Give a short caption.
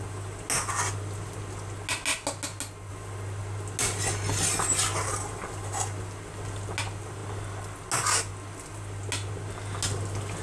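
Perforated metal skimmer clinking against a stainless steel pot and a bowl while foam is skimmed off boiling broth.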